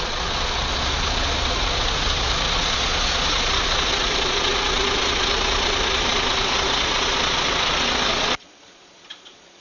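Air-cooled Deutz V12 quad-turbo diesel running loudly on a chassis dyno: a steady heavy rumble with a strong high hiss over it. The sound cuts off abruptly near the end.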